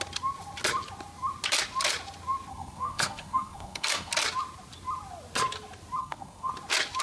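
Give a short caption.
Nerf Retaliator dart blaster being primed and fired over and over: sharp plastic clacks and spring shots, about twenty in all, many coming in quick pairs.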